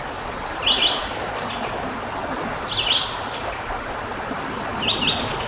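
Prothonotary warbler singing three short, high phrases about two seconds apart, each a quick run of a few notes, over a steady background hiss.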